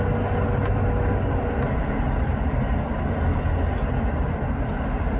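Steady road traffic noise from a busy multi-lane junction, cars and vans passing with a continuous low rumble. A steady hum sits over it for the first two seconds.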